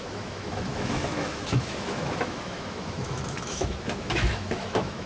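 Steady wind and water noise on a fishing boat at sea, with a few sharp knocks about one and a half, three and a half and four and a half seconds in.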